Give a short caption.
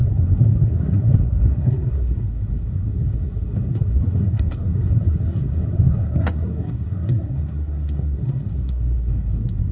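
Fiat Panda 1.2's engine and road noise heard from inside the cabin while driving, a steady low rumble, with scattered light clicks.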